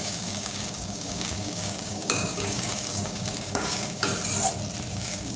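Poha (flattened rice) being stirred and mixed with a metal spatula in a stainless steel kadhai over steady frying sizzle, the spatula scraping and clicking against the pan now and then.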